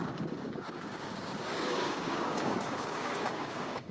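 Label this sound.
fire engine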